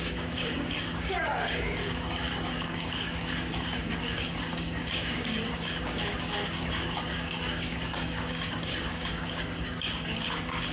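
Small wire whisk stirring dry ground spices in a stainless steel bowl: a faint, steady scratching with light ticks of the wires against the metal.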